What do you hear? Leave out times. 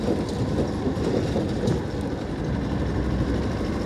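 Honda Unicorn single-cylinder motorcycle riding along, its engine running under a steady low rumble of road noise.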